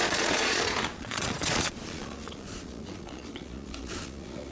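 Thin plastic bag crinkling and rustling as a bundle of nylon cable ties is pulled out of it. The rustling stops abruptly about one and a half seconds in, leaving only faint handling ticks.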